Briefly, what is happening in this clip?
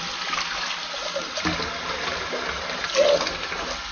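Kitchen tap running into a sink as dishes are washed by hand, with a few sharp knocks of dishes against the sink.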